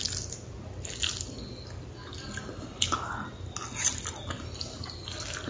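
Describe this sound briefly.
A person chewing a mouthful of spaghetti close to the microphone: soft, irregular mouth clicks and smacks.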